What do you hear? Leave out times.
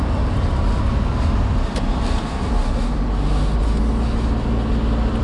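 Car engine and road noise heard from inside the cabin of a small car while driving: a steady low rumble.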